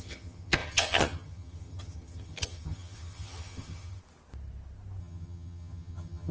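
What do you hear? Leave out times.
Hands and a wooden board sliding and rubbing across a wooden slab in separate short strokes.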